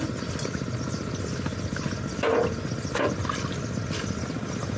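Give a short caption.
Debris being pulled from shallow muddy water and handled into a plastic trash bag.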